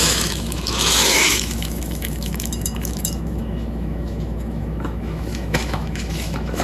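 Whole peppercorns shaken out of a container into a bowl: a rustling rattle for about two seconds, then a few faint clicks.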